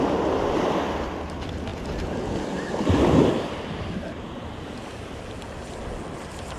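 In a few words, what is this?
ocean waves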